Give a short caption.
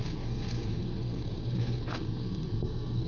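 Thin plastic bags and wrapping rustling and crinkling faintly as hands open them, with a few light crackles over a steady low background hum.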